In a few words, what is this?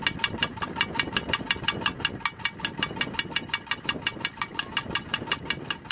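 wind noisemaker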